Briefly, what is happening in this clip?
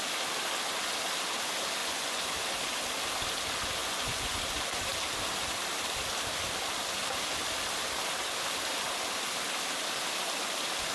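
Steady rushing noise like flowing water, unbroken throughout.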